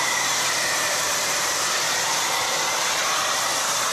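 Pressure washer spraying foam through a foam cannon: a steady, unbroken hiss of the foam jet, with a faint low hum beneath it.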